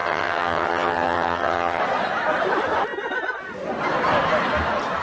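People laughing and snickering, with a short break about three seconds in.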